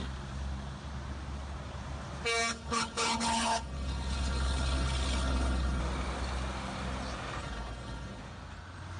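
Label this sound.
truck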